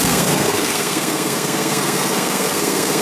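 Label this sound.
kart engine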